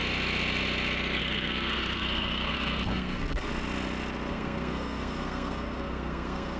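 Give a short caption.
Engine-driven portable high-pressure air compressor running steadily while it fills a paintball air tank through its fill hose, a hiss over the drone of the engine and pump.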